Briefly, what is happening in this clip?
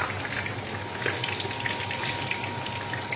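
Eggplant pieces frying in hot oil in a pan: a steady sizzle with many small scattered crackles, over a faint steady high tone.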